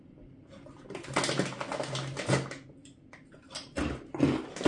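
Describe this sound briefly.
Irregular crackling and crunching: the bag of Takis rolled tortilla chips being handled and the hard chips being bitten and chewed.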